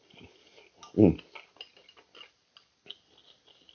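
A man's short "mm" of satisfaction while eating, about a second in, amid faint scattered small clicks of eating from a spoon and bowl.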